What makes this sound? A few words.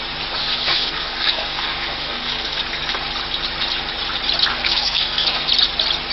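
elephant drinking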